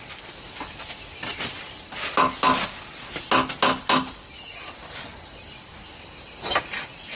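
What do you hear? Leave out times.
Mason's trowel working cement mortar on a brick wall: scattered sharp clinks and knocks of the steel blade on brick and mortar.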